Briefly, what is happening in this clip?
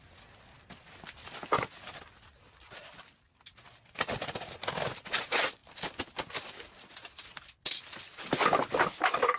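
Cardboard box of a flat-packed cedar garden bed being opened and unpacked by hand.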